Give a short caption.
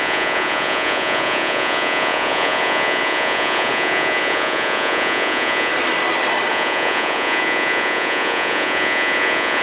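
LL-283 (Q5) robot vacuum cleaner running: a steady whir with a thin, high-pitched whine on top.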